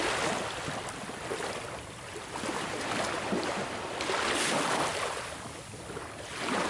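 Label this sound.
sea waves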